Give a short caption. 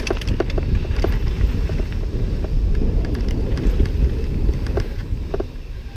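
Mountain bike rolling fast down a dirt singletrack, with wind rumbling on the microphone, tyre noise and many short clicks and rattles from the bike over the bumps.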